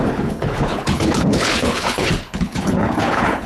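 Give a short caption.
English springer spaniel doing zoomies, tearing around the room and leaping on and off the couch, with paws thudding and scrabbling on cushions and wooden floor and the dog's own excited noises. It starts in short spells with brief lulls.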